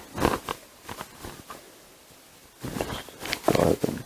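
Hands handling a bundled USB charging cable and its plastic tie on a tabletop: light clicks and rustles, sparse at first, then busier in the last two seconds.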